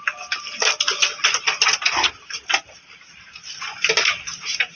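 Several Belgian Malinois puppies eating dry kibble from a steel bowl: rapid, irregular clicking and crunching as they chew and their teeth and kibble knock against the bowl.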